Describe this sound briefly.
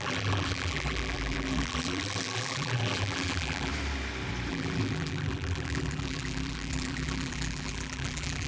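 Four-cylinder engine of a Vauxhall Nova GTE breathing through a bank of Kawasaki ZX-9R motorcycle carburettors, on its first run with them. It is blipped again and again, about a dozen quick revs that rise and fall.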